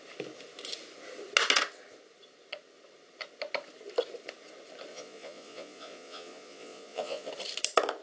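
Screwdriver working the motor's mounting screws on a missile release actuator, metal on metal: scattered light clicks and scrapes, with a louder clatter about one and a half seconds in and more knocks near the end. The screws are already loose.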